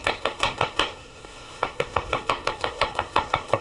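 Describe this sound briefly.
Chef's knife slicing a red onion into thin julienne strips on a plastic cutting board.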